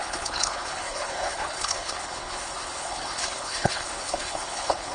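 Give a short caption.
Meat and paste frying in a steel wok, a steady sizzle with scattered clinks of a metal ladle against the pan.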